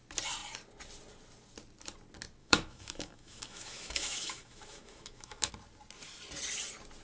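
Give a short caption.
LEGO 1x6 plates being handled and snapped together: sharp plastic clicks at irregular intervals, mixed with short scraping rustles as the plates slide against each other.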